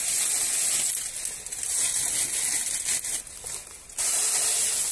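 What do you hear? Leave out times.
Dry fallen leaves rustling and crunching as they are handled and moved about, coming and going unevenly.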